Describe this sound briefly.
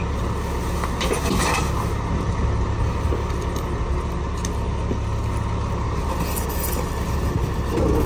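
Rear-loading garbage truck's diesel engine idling steadily, with a few sharp knocks and clatter as bulky waste is handled.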